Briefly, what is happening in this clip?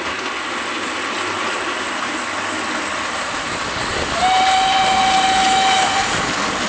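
Steam train running.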